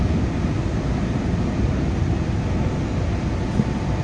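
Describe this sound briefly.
Commuter train running along the track, heard from inside a passenger coach: a steady rumble of wheels on rail.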